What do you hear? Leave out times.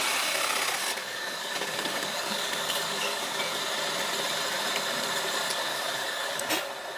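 Drill press running steadily with a hole saw cutting through a wooden plank, a constant motor hum under the rasp of the saw teeth in the wood.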